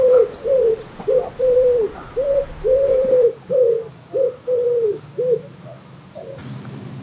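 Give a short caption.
A pigeon cooing.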